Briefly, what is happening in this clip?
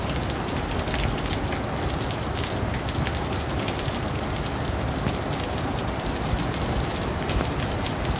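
Steady rain falling on wet pavement, a continuous hiss with many individual drop hits.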